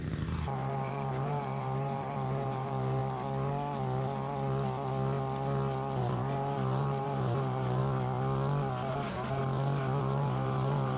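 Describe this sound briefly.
Two-stroke petrol line trimmer (brushcutter) running at a steady high speed while its string head cuts tall grass.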